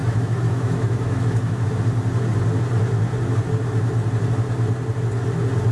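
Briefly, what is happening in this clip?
Steady low mechanical hum of a ventilation fan running, unchanging throughout.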